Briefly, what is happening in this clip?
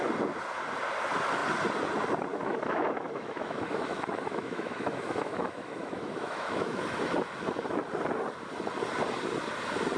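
Jet airliner engines running on the runway: an Airbus A321neo's Pratt & Whitney geared turbofans.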